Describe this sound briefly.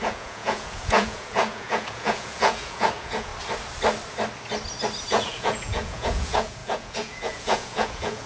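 Narrow-gauge steam locomotive working toward the camera, its exhaust beats hissing and growing louder and quicker as it nears.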